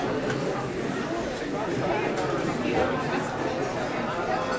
Havremarken, Farum, Denmark - Indoor flea market
Indoor flea market at rush hour. Constant voice background noise. Close tapping sounds from people searching
Brocante en intérieur, très frequentée. Sons de voix continue. Bruit de personnes fouillant à proximité